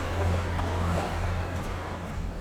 芙蓉澳, Nangan Township - Small pier
Small beach, Small pier, Birds singing, Sound of the waves
Zoom H6+ Rode NT4
連江縣, 福建省, Mainland - Taiwan Border, 14 October 2014